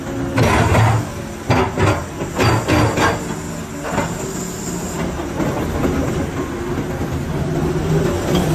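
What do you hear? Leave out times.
Doosan DX225LCA crawler excavator's diesel engine running steadily.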